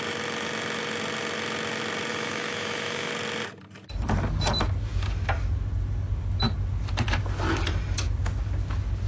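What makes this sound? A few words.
sewing machine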